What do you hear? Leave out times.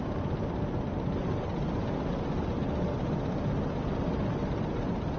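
Diesel engines of a U-boat engine room running steadily: a loud, even rumble with faint steady tones mixed in.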